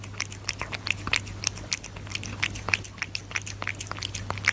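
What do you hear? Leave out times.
A cat lapping liquid from a bowl close to the microphone: a quick, even run of small wet clicks from its tongue, over a faint steady hum.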